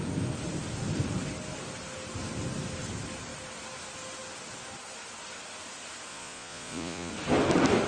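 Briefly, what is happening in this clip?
Heavy rain falling steadily through a thunderstorm.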